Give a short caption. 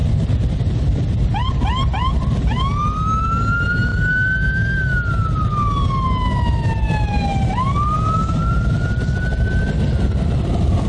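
Motorcycle engines rumble steadily at low speed.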